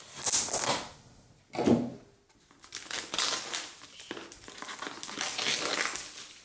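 Clear plastic shrink wrap on a cardboard box being cut and torn open, with a sharp rip about half a second in, the loudest moment, and a shorter one soon after. Then a long stretch of crinkling as the film is peeled off the box.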